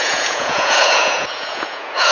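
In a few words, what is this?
breathing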